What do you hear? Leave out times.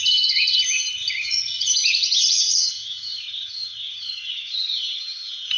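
A chorus of many small birds chirping, their calls overlapping densely throughout.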